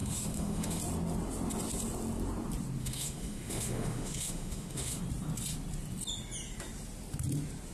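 Knife slicing through a peeled yellow cucumber onto a wooden cutting board: a run of faint, crisp cuts, about one or two a second, with a duller thump near the end.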